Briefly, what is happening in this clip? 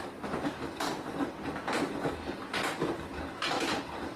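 Beko WTK104121W washing machine drum tumbling through its Anti Allergy wash.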